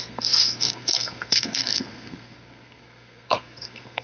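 A few faint, short clicks and light handling noises in the first two seconds, then near silence broken by one more small click about three and a half seconds in.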